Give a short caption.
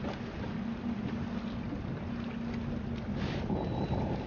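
Wind buffeting the microphone over choppy open water, with a steady low hum underneath.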